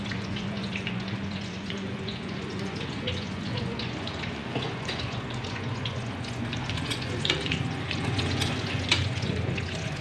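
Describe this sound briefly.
Ilocos empanadas deep-frying in a pan of hot oil: a steady sizzle full of fine crackling pops, with a low hum underneath and a few sharper clicks.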